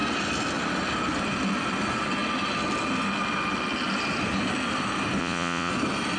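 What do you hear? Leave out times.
Car of the Lynton & Lynmouth water-powered cliff railway running along its steep track: steady rumble of steel wheels on the rails, with several high squealing tones that drift slightly in pitch.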